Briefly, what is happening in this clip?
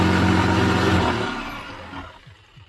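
Electric jigsaw cutting through a solid-wood worktop.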